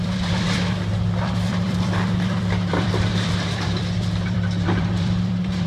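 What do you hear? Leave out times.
Long-reach demolition excavator's diesel engine running steadily with a constant low hum.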